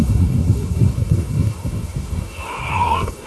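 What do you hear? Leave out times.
Low buffeting rumble on the camcorder microphone.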